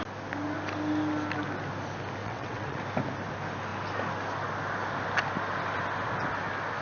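Steady outdoor background noise on an open deck: an even rushing sound with a low hum underneath and a few faint clicks.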